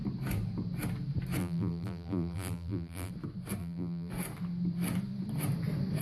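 Hand chisel cutting into a carved wooden relief: a series of crisp paring strokes, about two to three a second, as chips are taken off by hand. A steady low hum runs underneath.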